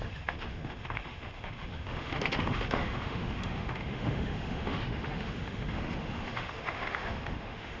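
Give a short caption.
Mountain bike descending a rocky trail: wind buffeting the microphone over the rumble of tyres on rock and dirt.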